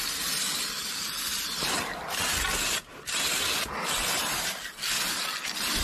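Aerosol spray-paint can spraying in a few long hissing bursts with short breaks between.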